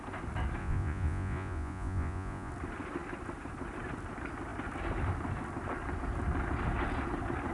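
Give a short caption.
Engine of a small homemade farm tractor running steadily as it tows a hay rake, puffing black exhaust smoke, a continuous low rumble that grows a little louder as the tractor approaches.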